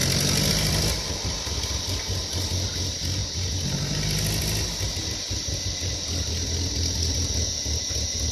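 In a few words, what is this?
tractor engine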